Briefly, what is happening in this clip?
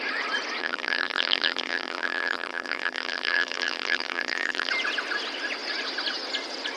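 Many small birds chirping and twittering in quick runs over a steady background hiss.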